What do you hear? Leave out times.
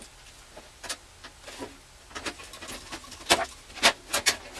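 Irregular sharp clicks and light metal ticks as the new power supply is fastened into a steel desktop computer case with screws and a cordless screwdriver.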